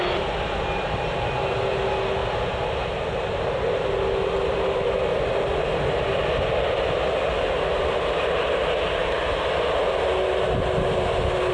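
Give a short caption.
Jet airliner engines running loud and steady.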